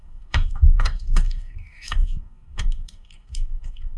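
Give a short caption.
Wooden chopsticks and a wooden spoon tossing sauce-coated octopus and quail eggs in a glass dish.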